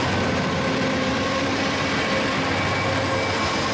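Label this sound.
passenger train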